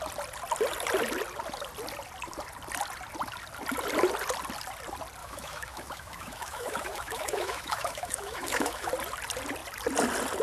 Unnamed Road, Česká Lípa, Česko - Šporka creek
The sound of running water in the Šporka creek, a random dog came for a drink. Tascam DR-05x, built-in microphones
31 October, 14:39